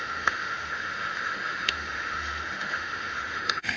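Low, distant engine rumble from a 1976 Ford F250's 250 cross-flow straight-six, rising and falling under a steady hiss, with a few sharp ticks. The sound changes abruptly near the end.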